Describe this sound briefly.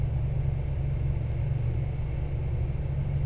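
Toyota Land Cruiser 80-series driving steadily: an even, low rumble of engine and road noise.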